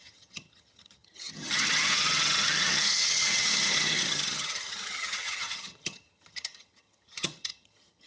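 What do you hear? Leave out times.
Corded reciprocating saw with a carbide-tipped blade cutting metal.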